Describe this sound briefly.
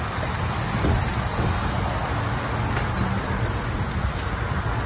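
Steady, low outdoor background noise.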